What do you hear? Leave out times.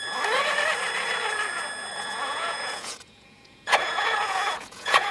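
The Tonka Summit's drive motor whines in stretches as it is driven, the pitch rising and falling with speed.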